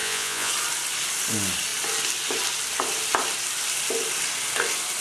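Boneless chicken and onion sizzling in hot oil in a pan, stirred with a wooden spatula. The spatula scrapes and knocks against the pan a few times, sharpest about three seconds in.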